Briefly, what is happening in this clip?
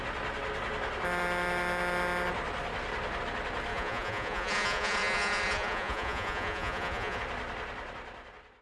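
Truck horn sounding over a continuous engine noise.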